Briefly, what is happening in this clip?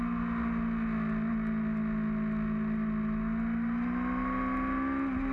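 2008 Yamaha R6's inline-four engine at racing speed, heard from on the bike over wind rush. The revs drop going into a long corner, hold fairly steady through it.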